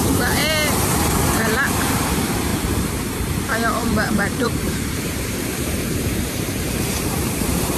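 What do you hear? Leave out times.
Heavy ocean surf breaking and washing up the beach: a continuous rush of waves that swells louder a couple of times, with wind buffeting the microphone.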